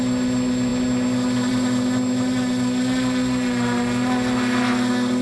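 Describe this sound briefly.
Multirotor drone's electric motors and propellers whining at a near-steady pitch, heard close up from the drone's own onboard camera.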